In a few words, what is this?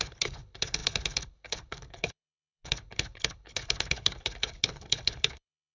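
typing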